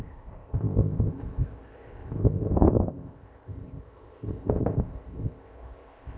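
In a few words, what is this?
wind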